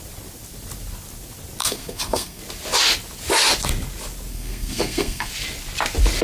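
A pet rabbit scrabbling and rustling about on the floor: a sharp click about one and a half seconds in, two short scraping rustles soon after, then scattered light clicks and knocks.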